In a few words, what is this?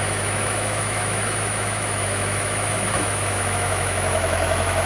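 backhoe engine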